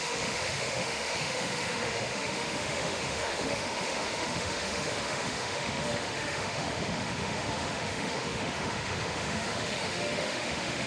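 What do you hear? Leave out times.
Steady rushing of the Kravice waterfalls, many cascades falling into the pool below.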